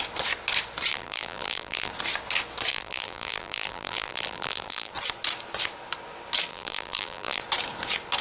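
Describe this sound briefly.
Tarot cards being handled on a table.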